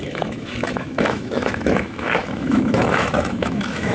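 Hockey skates and sticks on rink ice: irregular scrapes of skate blades and clacks of sticks and puck, about a dozen short strokes, the loudest a little past the middle.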